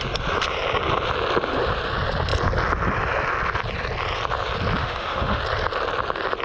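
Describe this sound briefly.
Onewheel Pint electric board rolling along a dirt trail.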